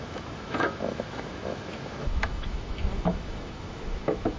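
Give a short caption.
Scattered light clicks and knocks.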